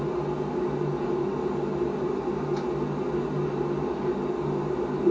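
Near-quiet room tone: a steady low hum with hiss, and one faint tick about two and a half seconds in.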